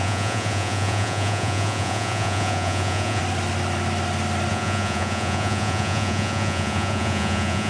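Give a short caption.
Truck engine idling steadily at an even pitch.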